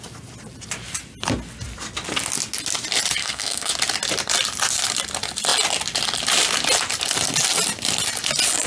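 Foil wrapper of a 2022 Panini Prizm World Cup trading-card pack crinkling and being torn open by gloved hands. It is quiet at first, with one click about a second in; from about two seconds in comes dense crackling and ripping foil, with sharper rips near the end.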